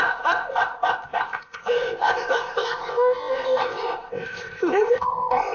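Laughter, then a man's long drawn-out cry held on one note as his chest is waxed. A short censor bleep cuts in near the end.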